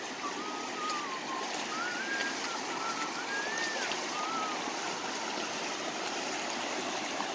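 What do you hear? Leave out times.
A muddy creek running high and fast after rain, rushing steadily over the rock bank and growing slightly louder.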